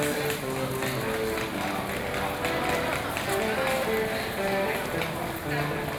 Zuoying, Kaohsiung - soundwalk
From the MRT station to the High Speed Rail Station, Sony PCM D50 + Soundman OKM II